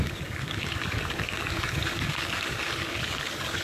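Bicycle rolling along a gravel path: a steady rumble of the tyres on the loose surface, with fast, irregular ticking and rattling from the bike.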